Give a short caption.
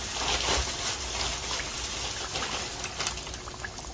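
Battered catfish fillets frying in hot oil in a skillet: a steady sizzle with many small crackles.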